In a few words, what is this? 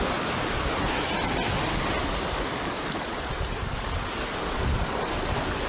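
surf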